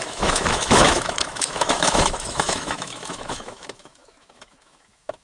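A car crashing off the road through brush and trees, heard from inside the cabin: a heavy impact about half a second in, then crunching and rattling that dies away over the next few seconds as the car comes to rest.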